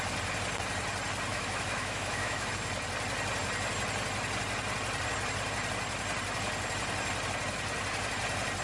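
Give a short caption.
Stearman biplane's radial engine idling steadily, heard from the open cockpit.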